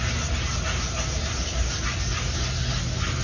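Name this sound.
cloth rubbing wood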